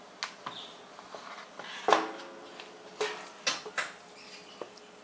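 Kitchen handling sounds: several light knocks and clinks of a stainless steel bowl and utensils being moved. The loudest comes about two seconds in and rings briefly, with another ringing clink a second later.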